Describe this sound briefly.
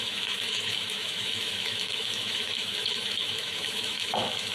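Sliced onions and curry and pandan leaves frying in hot oil in a rice cooker pan: a steady sizzle with small crackles and pops throughout.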